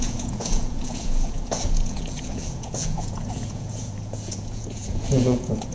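Corgi puppy gnawing on a raw chicken leg: irregular sharp clicking bites and wet chewing, the strongest about a second and one and a half seconds in.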